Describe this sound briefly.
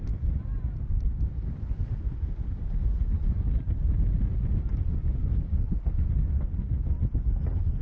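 Sea wind buffeting the microphone.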